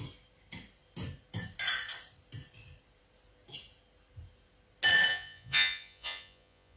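A utensil clinking and scraping against a ceramic bowl while stirring food in it: a run of light taps, then three louder clinks about five to six seconds in.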